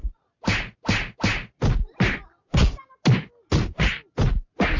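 Punches landing in a scuffle between boys: a rapid series of about a dozen loud whacks, two to three a second.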